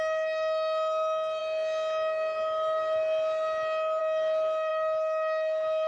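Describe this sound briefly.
Federal Signal 2001-DC rotating siren sounding a steady alert tone, its loudness swelling and dipping gently as the horn turns. The pitch sits very low, which the recordist puts down to the 0°F cold.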